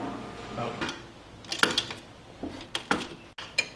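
Scattered metallic clinks and clicks of hand tools on bolts and battery and motor terminals: a handful of sharp, separate knocks spread over a few seconds.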